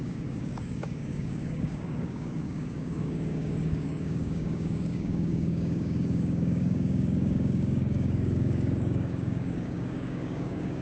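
Outdoor ambience: a low vehicle rumble that swells through the middle and again near the end, with a thin, steady, high insect trill above it that breaks off for about a second around four seconds in.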